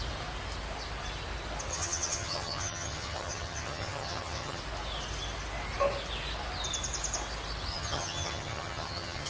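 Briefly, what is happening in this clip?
Birds chirping.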